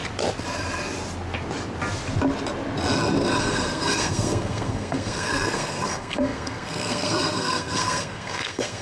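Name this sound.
hand plane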